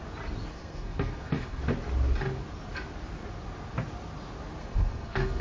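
A sparrow pecking at window glass: sharp taps at irregular intervals, two of them close together near the end.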